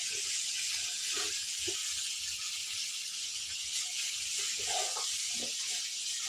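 Steady sizzling hiss of food cooking in a pan on the fire, with a few faint soft sounds over it.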